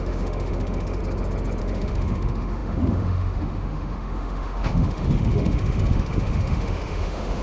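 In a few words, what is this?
tractor engine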